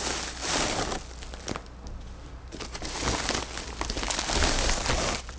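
Tissue paper crinkling and rustling as a wrapped package is pulled open by hand, in irregular handfuls with a brief lull about two seconds in.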